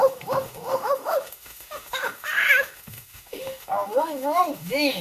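A woman's wordless vocal sounds and laughter, over corned beef hash sizzling in a frying pan as a spatula stirs it.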